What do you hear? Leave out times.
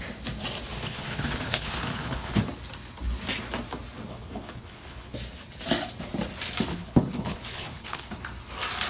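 Packing tape being slit and torn off a cardboard box in a series of irregular rasping rips, with scattered clicks and scrapes of cardboard as the box flaps are folded open.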